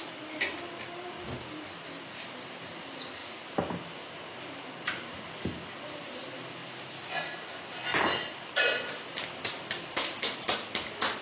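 Rolling pin working roti dough on a stone counter: rubbing with scattered knocks as the pin meets the counter. A louder clatter about seven and a half seconds in, then a quick run of clicks near the end.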